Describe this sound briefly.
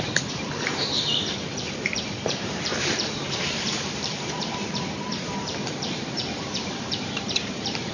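Outdoor woodland ambience: a few short bird chirps over a steady, fast high ticking, with scattered crackles of dry leaves as a baby macaque moves through the leaf litter.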